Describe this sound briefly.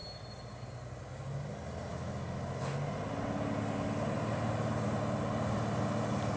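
Loaded Mitsubishi Fuso Super Great logging truck's diesel engine coming slowly downhill toward the listener, growing steadily louder, its engine note stepping up and down in pitch as it crawls over the rough, potholed road.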